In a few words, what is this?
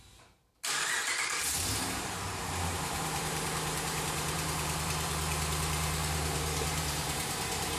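truck engine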